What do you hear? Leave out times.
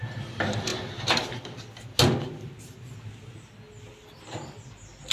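A metal muffin tin handled into a countertop electric oven.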